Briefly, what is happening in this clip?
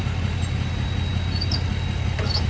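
A vehicle engine idling with a steady low drone.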